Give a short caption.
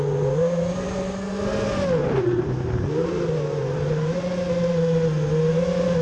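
FPV quadcopter's electric motors and propellers whining from the onboard camera, the pitch rising and falling constantly with the throttle.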